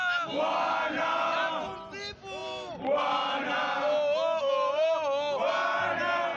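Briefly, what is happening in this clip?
A group of young male voices chanting and singing loudly together in unison, phrase after phrase with brief dips between.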